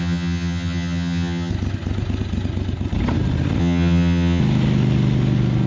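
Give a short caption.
Gator-Tail GTR40XD-EFI 40-horsepower mud motor running under way, its pitch rising and falling several times as the throttle is opened and eased back.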